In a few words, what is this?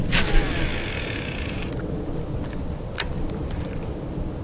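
fishing reel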